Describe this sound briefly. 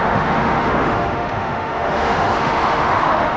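Steady noise of passing motorway traffic: heavy lorries and cars going by at speed, tyre and engine noise that swells and eases as each vehicle passes.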